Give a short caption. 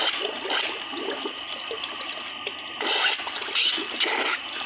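Water gushing from a donkey pump's delivery hose into a plastic tub, splashing over a hand held in the stream, with a few louder bursts of splashing. The strong flow shows the pump's raised pressure after its boki (piston cup) was replaced.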